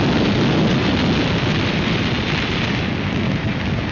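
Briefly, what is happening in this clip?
Motorcycle riding at speed, heavy wind rush on the microphone over the engine and tyre noise.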